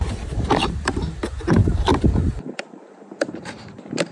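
A few knocks from handling a Beretta plastic hard pistol case, then small separate clicks as a thumb rolls the number wheels of its combination lock.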